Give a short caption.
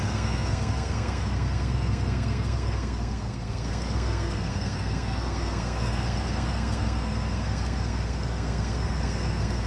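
Diesel engine of an unladen truck, heard from inside the cab while driving.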